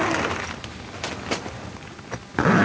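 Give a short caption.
An animal's long, wavering cry.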